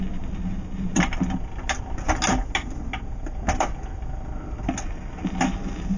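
Automatic record changer cycling between 78 rpm records: a low hum, then a run of mechanical clicks and clunks as the tonearm swings over and sets down on the next disc. The loudest clunk comes about two and a half seconds in, and a few fainter clicks follow.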